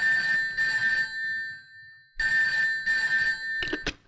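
Desk telephone ringing in a double-ring pattern: two short rings, a pause of about a second, then two more. Near the end the handset is lifted off its cradle with a short knock, cutting the ring off.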